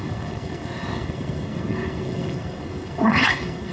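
A common adder hissing once, briefly and in two quick pulses, about three seconds in. This is its defensive warning while coiled and ready to strike.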